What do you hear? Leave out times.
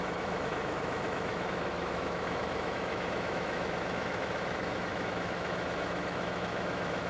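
Compact tractor's diesel engine running steadily at a constant speed, with no change in pitch or level.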